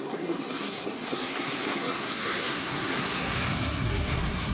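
MAN rally truck's diesel engine running hard as the truck drives across sand, with a rushing tyre and dust noise. The deep engine sound grows louder near the end as the truck passes close by.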